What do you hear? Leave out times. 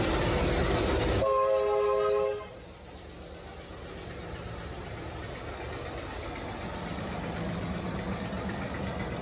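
Y class diesel-electric shunting locomotive Y163 running loud close by.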